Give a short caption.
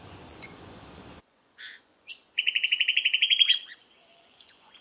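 Australasian figbirds calling.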